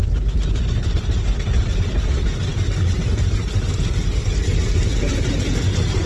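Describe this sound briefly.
Automatic car wash heard from inside the car's cabin: a steady low rumble.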